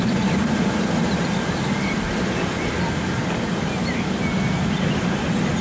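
Distant steam locomotive working a train, heard as a faint steady low rumble, with a few small birds chirping.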